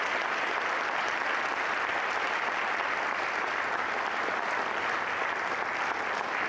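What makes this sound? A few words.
applause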